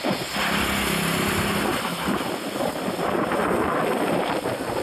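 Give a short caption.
Wind buffeting the microphone of a camera carried along on a moving bicycle: a loud, gusting rush that rises and falls throughout.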